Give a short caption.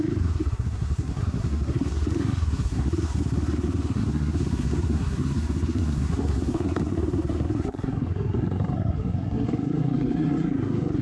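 Honda CRF250F trail bike's single-cylinder four-stroke engine running steadily under way.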